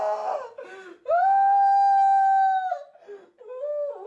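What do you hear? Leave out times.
A young man wailing in exaggerated, drawn-out cries: two long held howls.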